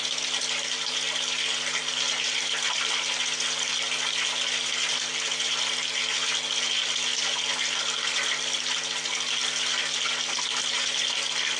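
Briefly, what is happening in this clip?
Steady hiss over a low steady hum, with faint scattered ticks of a red fox eating from a metal tray.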